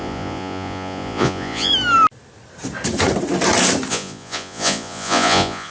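A cat gives one short meow that falls in pitch, about one and a half seconds in. Then comes a cat scrabbling inside a lidded laundry hamper: a run of rustling and knocking, with a loud thump near the end as the lid drops shut.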